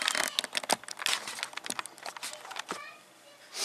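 A camera and tripod being handled and raised, giving a rapid run of small clicks and knocks with rustling, which dies away about three seconds in.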